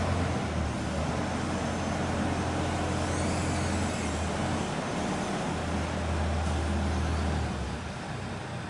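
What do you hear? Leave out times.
Diesel engine of a Bobcat telehandler running with a steady low hum.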